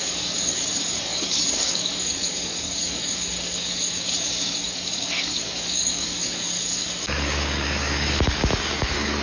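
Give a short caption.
Kärcher high-pressure washer running, its motor humming under a steady hiss of the water jet.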